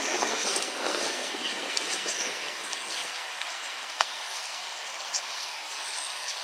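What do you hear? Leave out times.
Class 56 diesel locomotive hauling coaches away into the distance.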